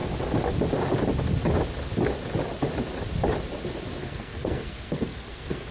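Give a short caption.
Wind buffeting a camcorder's built-in microphone, a low uneven rumble broken by irregular knocks from handling the camera while walking.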